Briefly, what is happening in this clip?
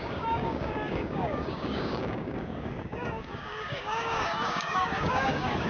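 Spectators shouting and yelling during a horse race, with wind rumbling on the microphone.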